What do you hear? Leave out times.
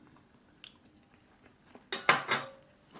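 A plate and metal cutlery knocking against a wooden table.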